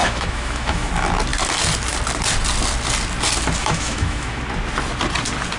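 Foil-wrapped trading card packs being handled and set down on a table: faint crinkling with a few light clicks and taps.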